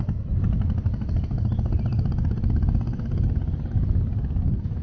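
A small engine running with a rapid, even pulse for the first three seconds or so, over a steady low rumble of wind on the microphone.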